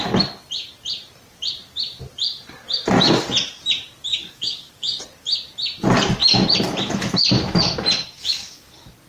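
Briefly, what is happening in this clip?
Newly hatched Ayam Cemani chicks peeping over and over.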